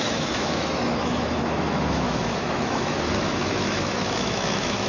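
A truck engine running steadily as a low hum under a constant rush of street noise.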